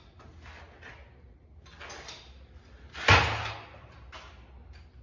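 Light clatter of pipe fittings and tools being handled, with one loud clunk about three seconds in as something is set down hard.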